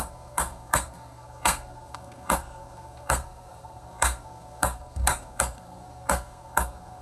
Sound effects > Objects / House appliances
Single ping pong ball hits after serving.